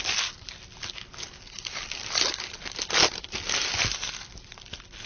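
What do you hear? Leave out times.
Foil wrappers of 2017-18 Donruss Basketball card packs crinkling and tearing as they are ripped open by hand, in repeated bursts with short lulls.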